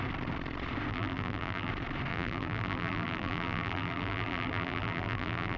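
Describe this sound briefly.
Onboard sound of a dirt-track racing kart's engine running hard at a steady pitch around the oval, under a constant rush of noise.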